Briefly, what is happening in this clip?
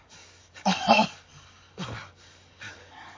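Shocked gasps and sighs from two people breathing hard behind their hands.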